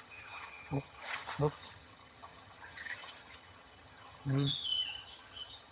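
Steady, high-pitched insect chorus from the surrounding forest, continuous throughout. A few short, low murmurs from a person's voice come in about one, one and a half and four and a half seconds in, and a brief high chirp comes near the end.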